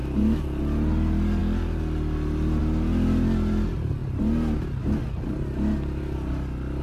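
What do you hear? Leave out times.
ATV engine running while riding, its pitch and loudness rising and falling with the throttle.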